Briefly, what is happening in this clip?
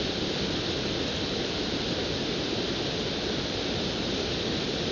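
Water spilling over a low concrete weir in a creek, a steady rushing that does not change.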